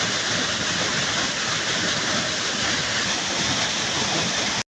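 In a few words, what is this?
waterfall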